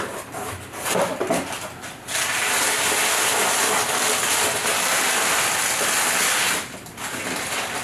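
A few light knocks as a white cardboard box lid is lifted off, then tissue paper rustling and crinkling under the hands for several seconds as it is folded back, with a short pause shortly before the end.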